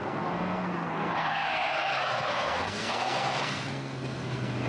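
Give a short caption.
A small car's engine grows louder as it speeds up.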